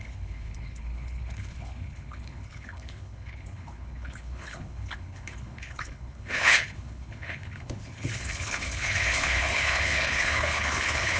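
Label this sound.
water tap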